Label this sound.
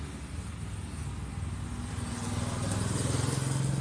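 engine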